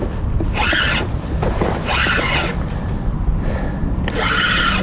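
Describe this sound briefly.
An 8000 Daiwa Saltist spinning reel runs in four short rasping bursts while a big snook is being fought on the line, over a steady low rumble of wind on the microphone.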